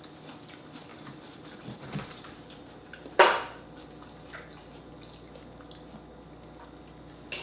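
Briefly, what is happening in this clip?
Eating at a table: scattered short clicks and clinks of mussel shells and dishes being handled, between quiet mouth sounds.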